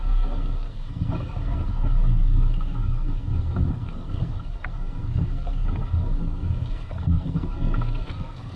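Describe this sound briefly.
Water rushing and splashing along the hull and outrigger floats of a Hobie Tandem Island sailing kayak under way, with wind rumbling on the microphone. A few sharper slaps stand out.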